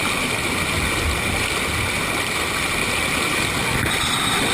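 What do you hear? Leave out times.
River water flowing steadily over rocks, a low continuous rush, broken by a few sharp clicks and knocks.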